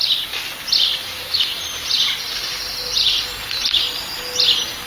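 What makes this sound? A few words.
bird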